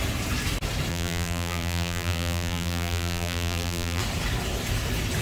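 Steady hiss of falling or running water, with a brief break about half a second in.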